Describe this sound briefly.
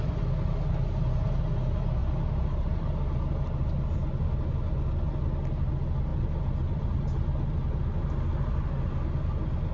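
Volvo B9TL double-decker bus's six-cylinder diesel engine running, heard from inside the lower deck as a steady low rumble with road noise.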